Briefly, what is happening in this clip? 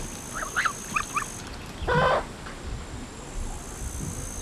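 A flock of young white domestic geese calling.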